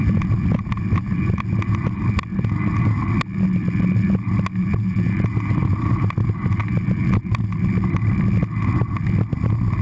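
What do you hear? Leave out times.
Mountain bike rolling down a dirt singletrack, heard through a mounted action camera: a loud, steady rumble of tyre and frame vibration and wind buffeting the camera, broken by frequent small knocks and rattles from bumps in the trail.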